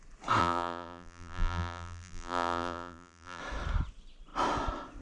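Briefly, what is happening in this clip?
A person breathing hard.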